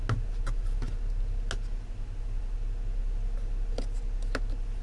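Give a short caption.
Several sharp clicks and light taps of a hand handling the hard plastic of a Jeep Wrangler's rear center console, scattered irregularly, over a steady low hum.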